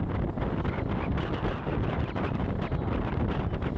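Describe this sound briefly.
Wind buffeting the microphone over choppy sea water: a steady, rumbling rush with frequent crackles.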